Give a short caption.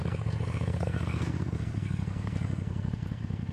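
Tube-chassis Polaris RZR side-by-side engine revved up and down in short repeated blips while crawling a rock ledge, with rocks clattering and scraping under the tyres.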